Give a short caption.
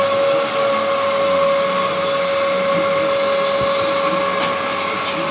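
Upright vacuum cleaner running on carpet: a steady motor whine that holds one pitch, over a constant rush of air.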